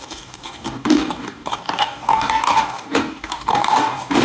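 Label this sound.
ice chewing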